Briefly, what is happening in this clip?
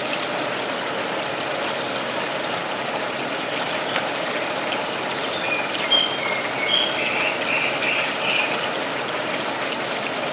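Running water trickling and splashing steadily in a home garden pond.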